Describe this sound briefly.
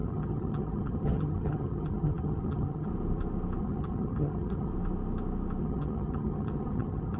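Parked delivery van's engine idling steadily.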